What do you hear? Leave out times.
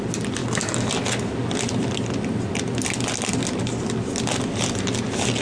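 A small plastic parts bag crinkling as it is handled, in a scatter of irregular crackles, with a steady low hum underneath.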